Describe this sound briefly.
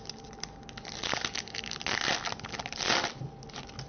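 Foil Topps Chrome trading-card pack crinkling and tearing open in the hands.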